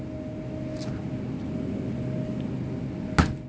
Sound effects > Other mechanisms, engines, machines
DOORAppl-Samsung Galaxy Smartphone, CU Hussman Large Industrial Freezer Door, Open, Close Nicholas Judy TDC
A Hussman large industrial freezer door opening and closing. Recorded at Target.
close, foley, freezer